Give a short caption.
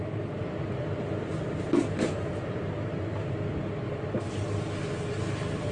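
Dry rice scooped from a plastic storage container with a plastic measuring cup, with scattered knocks and rattles of the containers and bowl, over a steady background hum.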